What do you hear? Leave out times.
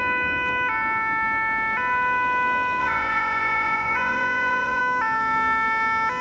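Emergency vehicle's two-tone siren, alternating steadily between a high and a low note, with road traffic underneath.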